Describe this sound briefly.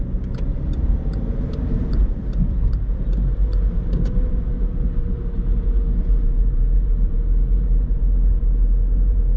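Cabin sound of a 2010 Skoda Fabia II's 1.6 TDI four-cylinder diesel driving: low engine and road rumble with a regular turn-signal ticking.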